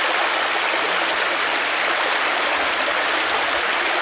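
Shallow rocky stream running over stones and small cascades: a steady rush of water.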